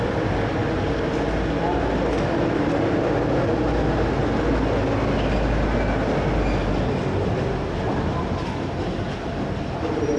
recording of the courtyard during daytime, before b. viola`s "reflections" exhibition opening may 11th 2012. 2 x neumann km 184 + sounddevice 722 @ villa panza, varese.